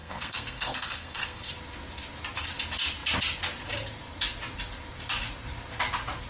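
Aluminium step ladder clicking and clattering as a man climbs down it, a run of sharp knocks and rattles, loudest about two and a half seconds in.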